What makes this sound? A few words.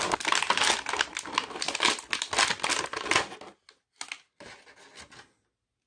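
plastic packaging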